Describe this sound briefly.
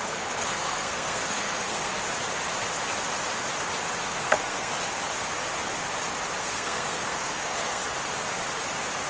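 Heavy rain falling steadily.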